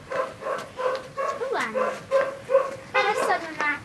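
Siberian husky making a run of short whining vocalisations, a few a second, with one longer call that falls in pitch about halfway through.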